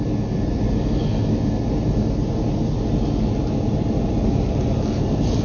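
Diesel engine of a Neoplan Skyliner double-deck coach idling steadily, heard as a low rumble from inside the driver's cab.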